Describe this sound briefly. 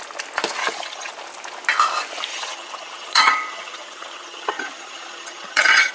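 Duck pieces sizzling in curry paste in an aluminium pot as the liquid cooks off, while a spatula stirs and scrapes through them.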